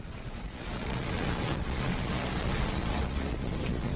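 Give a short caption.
Storm noise: a dense, steady rush of heavy cyclone rain and wind, with wind buffeting the microphone.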